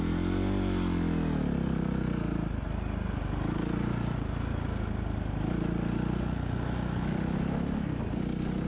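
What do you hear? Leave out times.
Suzuki 450 dirt bike's single-cylinder four-stroke engine under way, its pitch rising and falling again and again with the throttle.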